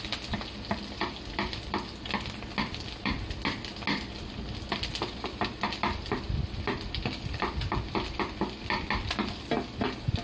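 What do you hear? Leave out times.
Wooden spatula scraping and knocking against a non-stick frying pan while stirring small pieces of food that sizzle in the oil: a quick, irregular run of clicks and scrapes over a steady sizzle.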